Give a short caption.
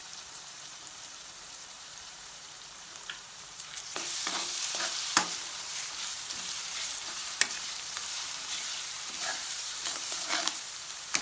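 Chopped onions and ground spices frying in oil in a non-stick kadai, with a steady sizzle. A metal spatula stirs and scrapes against the pan.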